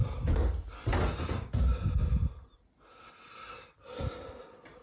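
Footsteps climbing wooden stairs: heavy thumps about twice a second for the first half, then softer steps, with the climber breathing.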